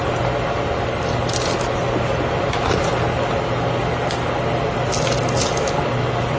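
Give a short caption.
Small orchid bark chips rustling and clicking as they are picked from a plastic tub and dropped into small plastic pots, a few light clicks scattered through.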